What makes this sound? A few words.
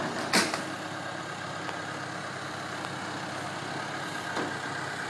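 telehandler engine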